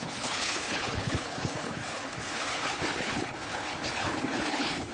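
Ground firework fountains spraying sparks: a sudden loud start, then a steady hissing rush with scattered crackles and a few louder surges.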